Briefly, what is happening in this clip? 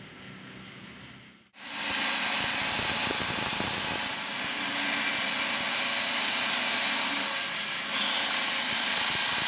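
Wet stone-cutting saw cutting black bacan gemstone rough into small squares.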